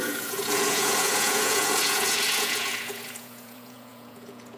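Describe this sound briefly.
Crane Plumbing urinal flushing from its flush valve.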